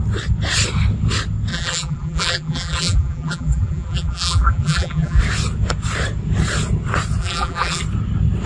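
A young macaque eating ripe mango close up: wet smacking and chewing at about two bites a second, with a sharp click near the end, over a steady low rumble.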